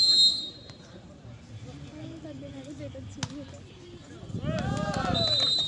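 Volleyball referee's whistle blown in a short loud blast at the start, a single sharp smack in the middle, then shouting voices and a second, shorter whistle blast near the end.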